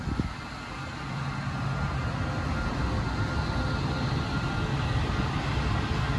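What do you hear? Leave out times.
Renfe Alvia series 130 train passing slowly: wheels rolling on the rails.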